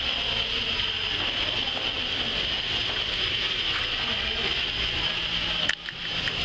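Steady hiss over a low hum, as from the standing PKP Ok1 steam locomotive venting steam. A sharp click and a brief drop in level come about five and a half seconds in.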